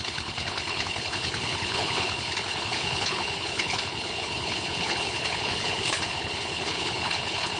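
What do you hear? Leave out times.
Old stationary diesel engine with a heavy flywheel running with a steady, rapid beat.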